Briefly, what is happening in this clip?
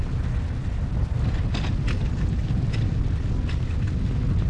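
Strong wind buffeting the microphone in a snowstorm, a steady low rumble.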